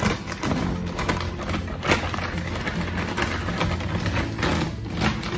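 Plastic zip bag crinkling as it is shaken, with a rapid irregular patter of the last grains of paydirt dropping into a plastic gold pan.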